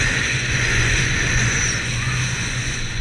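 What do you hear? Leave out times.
Wind rushing over the microphone of a skier's action camera during a fast downhill run, mixed with skis scraping over hard-packed snow.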